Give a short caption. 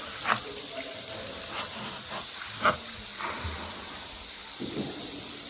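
A steady, shrill chorus of insects, with water lapping and trickling beneath it. A few sharp knocks come and go, and low voices murmur faintly in the background.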